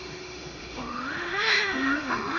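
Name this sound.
cat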